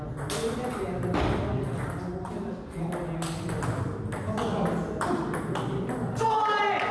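Celluloid-type table tennis ball clicking off bats and the table in a rally, sharp irregular ticks over background voices. A loud voice is heard about six seconds in, as the point ends.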